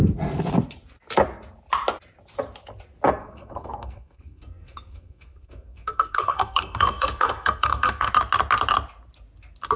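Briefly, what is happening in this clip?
Kitchen prep sounds: a run of clinks, clicks and knocks from glassware and utensils, with bursts of quick ticking.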